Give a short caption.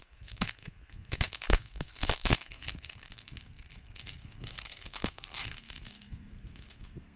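Printed plastic wrapper being torn and peeled off a toy's plastic cup.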